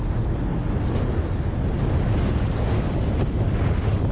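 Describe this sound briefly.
2019 Suzuki GSX250R's parallel-twin engine running steadily, with heavy wind noise over the microphone.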